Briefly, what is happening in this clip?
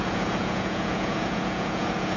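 Tracked demolition excavator running steadily with a constant engine hum while its grab pulls apart a brick office block, with a couple of sharp knocks of breaking and falling debris.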